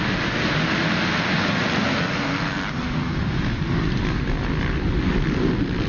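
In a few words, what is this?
motorcycle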